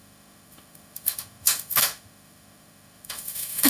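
Paper and cardstock being handled on a cutting mat as a strip is nudged into position: a few short clicks and rustles, then a longer scraping rustle with a sharp click near the end.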